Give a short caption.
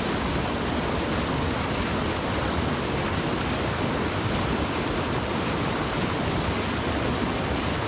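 Mountain stream rushing and splashing in white water over and around large boulders: a steady, unbroken rush.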